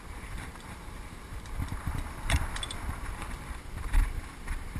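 Mountain bike riding fast down a dirt singletrack, heard from the bike: a steady low rumble of tyres on dirt, with the bike rattling and knocking over bumps, the sharpest knocks about two and a half and about four seconds in.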